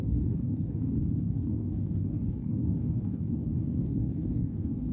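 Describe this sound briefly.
Steady low rumble of jet engine and airflow noise inside an airliner's cabin, heard from a window seat as the plane descends on approach with its flaps extended.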